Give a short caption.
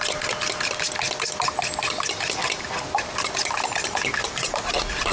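Spoon beating oil in a small metal bowl: rapid clinking of the spoon against the bowl.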